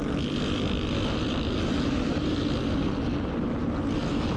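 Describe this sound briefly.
Motorcycle engine running steadily while riding.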